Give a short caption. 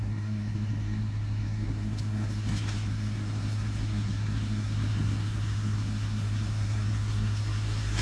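Tractor engine running at a steady speed while towing a field sprayer: an even, unchanging low drone. A few sharp clicks stand out above it.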